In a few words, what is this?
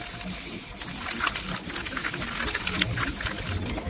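spray can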